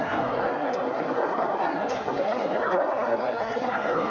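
Many dogs yelping, barking and whining at once in a crowded show hall, a dense and continuous chorus of overlapping calls, with people talking underneath.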